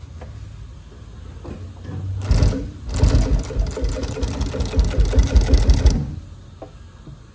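Industrial long-arm sewing machine stitching a test piece: a fast run of needle strokes for about three and a half seconds, starting near two and a half seconds in with a brief stop just after it starts. Before the run the motor gives a faint low hum.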